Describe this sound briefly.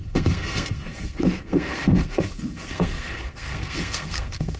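Paperback manga volumes being slid, pushed and straightened along an IKEA Billy bookcase shelf: books rubbing against each other and the shelf, with scattered knocks.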